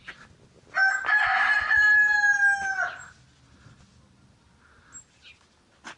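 A rooster crowing once, about half a second in, for about two seconds: raspy at first, then a long held note that drops slightly at the end.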